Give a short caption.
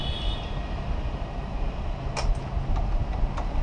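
Steady low mechanical rumble with a few light metallic clinks from hand tools at a motorcycle's rear brake pedal and caliper.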